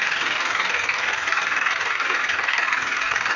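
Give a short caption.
Tractor diesel engine running at steady speed, driving a poultry feed grinder and mixer through a belt and a large pulley: a constant mechanical drone of engine clatter and spinning machinery.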